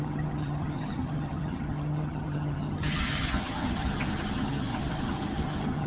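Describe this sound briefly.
Scania OmniLink city bus with its engine running steadily.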